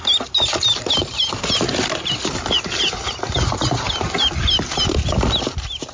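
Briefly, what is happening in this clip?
Newly hatched ducklings peeping.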